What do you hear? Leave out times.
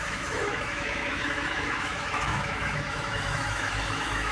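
ACE mobile crane's diesel engine running steadily.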